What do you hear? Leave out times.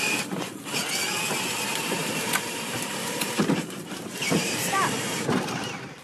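Steady rushing noise of a car moving off, with a faint whine and a few sharp knocks.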